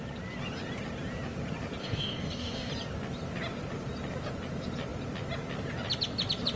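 Wild marsh birds calling: a quick run of high, evenly spaced notes about two seconds in, and a longer run of about nine notes a second near the end, with a few short chirps over steady outdoor background noise.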